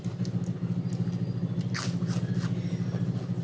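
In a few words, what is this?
animal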